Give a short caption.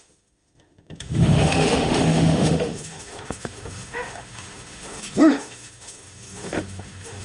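Great Danes giving a few short whines and yelps.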